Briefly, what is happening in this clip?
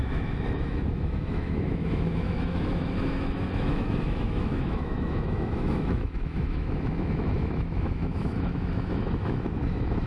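Honda CBR250R's single-cylinder engine running steadily while riding, with wind noise on the microphone.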